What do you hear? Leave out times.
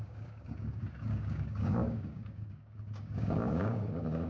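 Lada 2107 rally car's 1.9-litre engine running and being revved again and again, its pitch rising and falling between revs.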